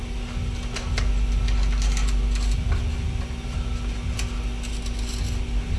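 Scattered faint clicks and light rattles of a 4 mm hex key turning the bolt that fastens a plastic chainguide's upper guide, with the guide and bike chain being handled, over a steady low hum.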